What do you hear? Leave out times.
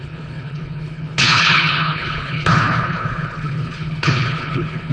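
A volleyball being struck during a rally: a series of sharp slaps of hands and arms on the ball, each ringing on in the hall's echo.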